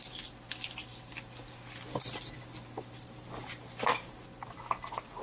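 Metal costume jewelry being handled: chains and pieces clinking and rattling now and then, with small clicks and knocks, the loudest rattle about two seconds in and a sharp click about three and a half seconds in.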